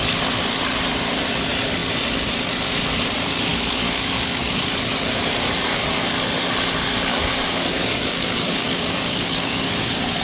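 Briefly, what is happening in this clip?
Stanley 2150 electric pressure washer running steadily, its pump motor humming under the continuous hiss of a turbo-nozzle water jet spraying brick.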